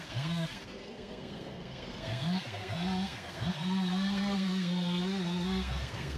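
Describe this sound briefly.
Two-stroke gas chainsaw revving in short throttle bursts between idles.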